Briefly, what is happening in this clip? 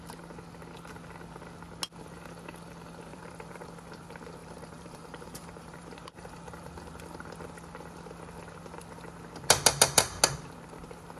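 Coconut milk bubbling and simmering in a wok, over a steady low hum.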